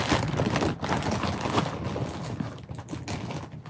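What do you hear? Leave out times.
A clear plastic zip bag crinkling as it is handled, with the costume jewelry inside it clicking and rattling.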